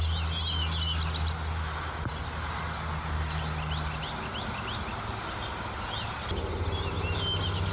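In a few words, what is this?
duckling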